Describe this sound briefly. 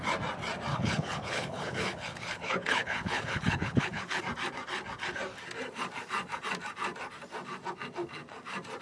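A hand rasp stroked quickly and repeatedly along a wooden guitar neck, scraping wood to round the neck over.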